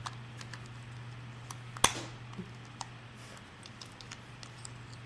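Irregular light clicks and taps of typing on a computer keyboard, with one louder click a little before halfway, over a steady low electrical hum.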